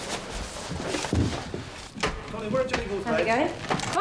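A dull thump, then a sharp click a second later, followed by a short stretch of a voice.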